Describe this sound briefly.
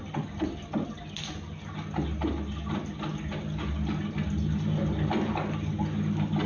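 Running, splashing water with many small irregular trickles, over a steady low hum.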